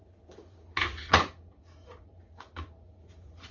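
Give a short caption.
Handling noises from a stuff sack of metal cookware being put on kitchen scales.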